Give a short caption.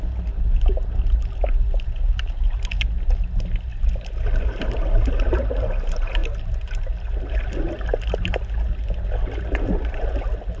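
Muffled underwater sound heard through a GoPro's sealed waterproof housing: a steady low rumble of moving water with many small scattered clicks and crackles, and a few duller swells of water movement.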